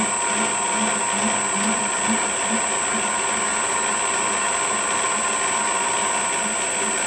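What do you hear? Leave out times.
VFD-driven metal lathe running with its gears whirring and a steady high whine, while a parting tool cuts a thread-relief groove in a steel tee-bolt blank.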